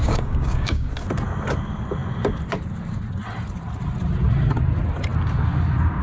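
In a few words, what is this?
cordless ratchet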